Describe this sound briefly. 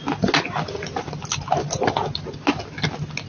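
Baked clay pieces being crunched and chewed close to the microphone, together with sticky clicks from fingers dipping clay in a wet white clay paste.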